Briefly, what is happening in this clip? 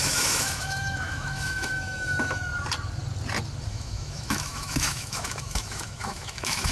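Chickens in a farmyard.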